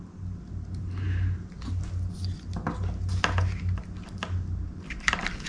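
Scattered light clicks and rustles of a wire and crimp connector being handled and seated in a crimping tool, over a steady low hum.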